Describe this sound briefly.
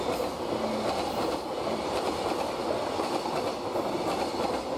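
A freight train of container wagons, hauled by an EF65 electric locomotive, passing close by: a steady loud rumble and clatter of steel wheels on the rails as the long train goes through.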